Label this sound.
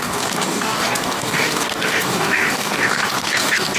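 waterfowl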